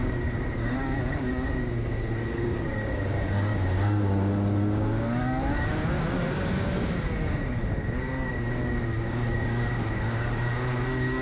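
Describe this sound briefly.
Go-kart engine heard from on board.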